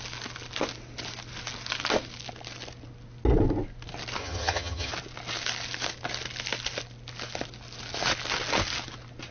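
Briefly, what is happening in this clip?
Bubble wrap and packing being crinkled and torn open by hand: an uneven run of crackles and rips.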